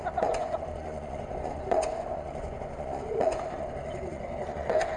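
Lada Niva engine running hard with its wheels spinning in deep mud. A steady drone is broken by sharp knocks every second or two. A man's shout is heard briefly near the start.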